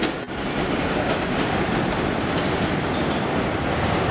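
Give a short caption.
New York City subway train pulling out along the elevated track, wheels clattering over the rail joints.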